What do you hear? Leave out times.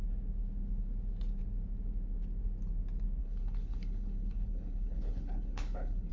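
Steady low drone of a ship's machinery, a hum of several low tones at an even level. Light rustling and a few soft clicks come from a paper price tag and cloth being handled close by.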